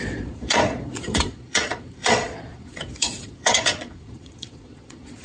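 Steel wrenches clicking against the belt adjuster bolt and lock nut as the lock nut is tightened. About seven sharp, irregularly spaced metallic clicks in the first four seconds, then almost nothing.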